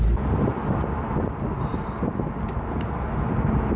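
Wind rushing over a moving convertible with its top down, buffeting the microphone in an uneven low rumble.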